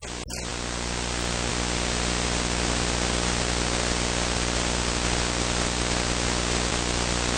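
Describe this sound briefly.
Analog video static from a tape playing on a VCR-fed monitor.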